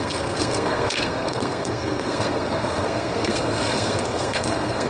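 A plastic flat flex ribbon cable being handled and folded by hand: soft rustling with a few small crinkling clicks, the sharpest about a second in, over steady background noise.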